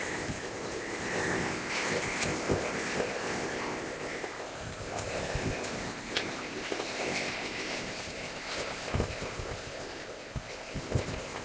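Heavy rain and hail pelting down: a steady hiss with a few sharp clicks of hailstones striking.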